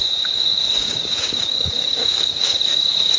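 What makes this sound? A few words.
cricket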